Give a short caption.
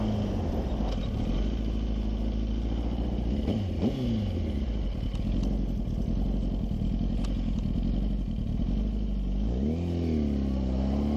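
Sport motorcycle engine running under the rider.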